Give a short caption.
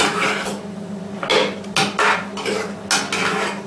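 A spoon scraping and knocking against the inside of an enamel cooking pot in several irregular strokes as cabbage is stirred into a thick sauce, over a faint steady hum.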